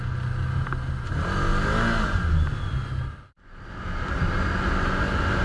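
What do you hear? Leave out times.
Can-Am Commander 1000 side-by-side's V-twin engine idling.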